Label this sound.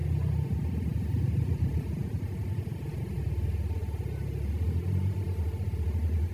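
excavator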